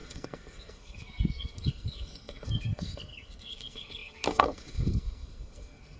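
Knife cutting into a pollack on a wooden chopping board while it is gutted, with several dull knocks of the blade and hands on the board. Birds chirp in the background, and one short sharp sound stands out about two-thirds of the way through.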